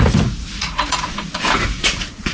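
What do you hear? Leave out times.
Irregular metal clicks and knocks of hand tools being handled at the crankshaft nose of an aluminium engine block.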